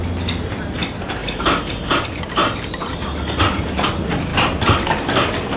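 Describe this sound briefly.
Small hand hammer tapping a chisel to carve a pattern into a white craft panel.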